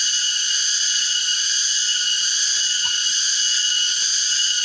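Steady, high-pitched chorus of insects in tropical forest, a continuous even shrill with one piercing tone in it.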